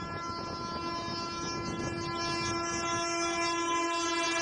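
WAG-7 electric locomotive's horn sounding one long, steady blast as the freight train approaches on the next track, over a steady rumble of the train.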